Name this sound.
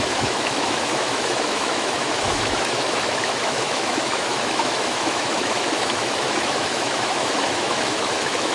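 stream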